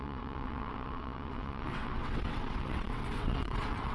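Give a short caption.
Dennis Trident 2 double-decker bus with a Voith automatic gearbox, heard from inside while under way: a steady drone of engine and driveline with a constant whine.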